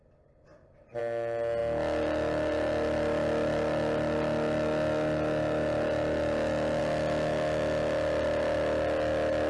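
Ship's horn of the 1000 ft Great Lakes freighter James R Barker, sounding one long, loud, steady blast of several deep tones together; it starts suddenly about a second in and is still held at the end.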